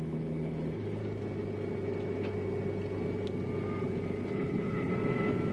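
An engine runs steadily, a low drone with a few held tones. Its lowest tone drops about half a second in, and a faint thin whine slowly rises in pitch.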